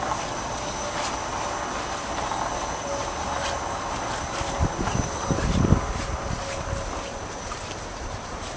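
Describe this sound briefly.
A toddler's high-pitched calls.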